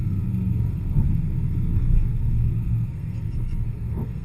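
Chevrolet Corvette's V8 engine running at low speed, heard from inside the cabin. Three short faint beeps come a little over three seconds in.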